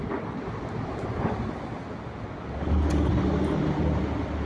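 City street traffic noise. A vehicle's engine rumble comes up about three seconds in.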